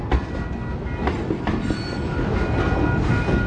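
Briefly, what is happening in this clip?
Freight train cars rolling past close by: a steady heavy rumble with repeated clacking of steel wheels over the rail joints. A steady high ringing tone runs through it.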